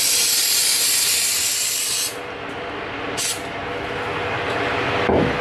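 Aerosol can of spray adhesive spraying: one long hiss of about two and a half seconds, then a short second spray about a second later. A brief knock near the end.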